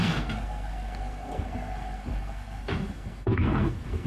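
Kitchen handling noise: a brief rustling hiss, then a faint steady hum, and a clunk near the end as a hand takes hold of a cooker's oven door handle.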